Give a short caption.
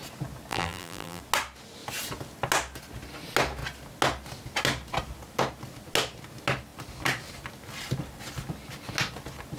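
Plastic base panel of an HP Pavilion x360 laptop being pressed back onto the chassis, its retaining clips snapping into place: about a dozen sharp clicks at uneven intervals.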